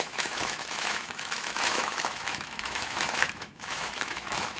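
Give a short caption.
Clear plastic zipper bag and parchment paper crinkling and rustling as hands slide a paper-wrapped sandwich half into the bag.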